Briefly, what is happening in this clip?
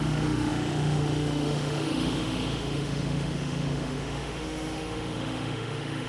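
An engine running steadily in the background, its pitch wavering slightly.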